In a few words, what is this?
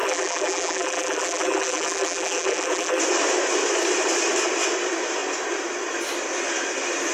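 freight train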